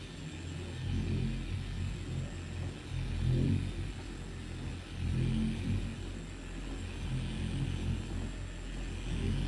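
Bauer 6-inch long-throw random-orbit (DA) polisher running with a foam polishing pad on a car's painted hood. Its steady motor hum swells and eases a few times as it is worked across the panel.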